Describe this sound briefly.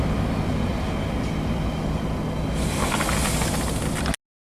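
Autorack freight cars rolling past at speed: a steady loud rumble of steel wheels on the rails.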